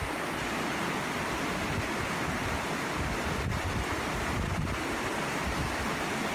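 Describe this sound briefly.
Sheep River rushing steadily over stones and rapids.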